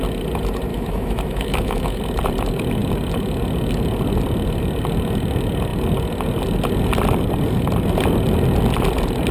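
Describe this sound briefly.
Steady rumble and wind noise of a bicycle riding over a rough, worn road surface, picked up by a bike-mounted camera, with scattered clicks and rattles.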